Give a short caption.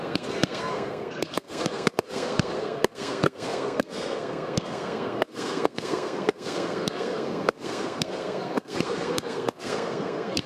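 Fireworks batteries firing an aerial barrage.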